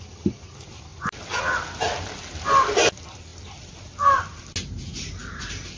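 Crows cawing: a run of harsh calls in the first half, and one more a little after the middle.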